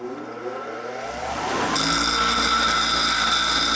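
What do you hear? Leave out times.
Bench grinder motor spinning up after switch-on.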